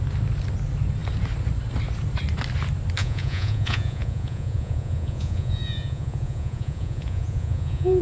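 Footsteps and rustling as someone walks through garden plants, picked up on a clip-on lapel microphone: scattered sharp clicks over a steady low rumble. A brief high chirp about six seconds in.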